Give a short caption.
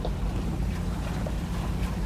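Steady low rumble of a Toyota Land Cruiser 100's V8 and tyres driving slowly over a rough dirt forest track, heard from inside the cab, with a few small ticks and knocks scattered through it.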